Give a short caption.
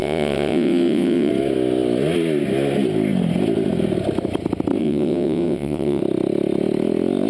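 2007 Honda CRF250 four-stroke single-cylinder engine being ridden hard.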